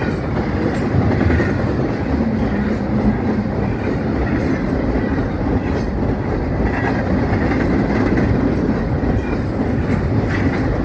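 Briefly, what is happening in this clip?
Double-stack container freight train passing at speed: a steady, loud rush of rolling well cars, with wheels clattering over the rails in frequent sharp clicks.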